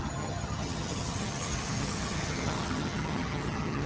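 Steady low rumble of outdoor background noise, with no single distinct event.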